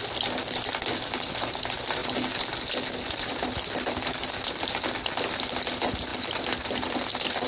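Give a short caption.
Heavy rain on a window pane, a dense patter with many sharp drop hits.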